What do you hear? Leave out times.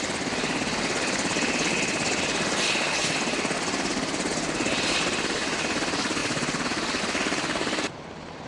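Black Hawk-type military helicopter, engines and rotors running loud and close with a steady high whine.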